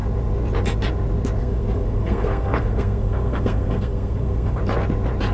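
Light rustling and scattered small clicks of hands handling insulated electrical wires at a plastic junction box, over a steady low hum.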